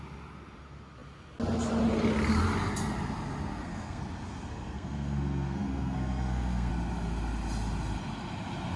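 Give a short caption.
Heavy trucks and traffic passing, with steady engine and tyre noise.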